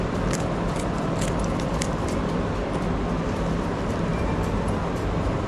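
Steady mechanical hum with a low drone throughout. Over it come a few sharp snips and clicks, mostly in the first half, as scissors cut through a knitted change purse and the small metal items inside are handled.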